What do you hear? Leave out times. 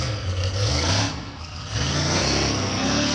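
Monster truck engine revving hard, its pitch climbing and falling again and again with short dips between runs.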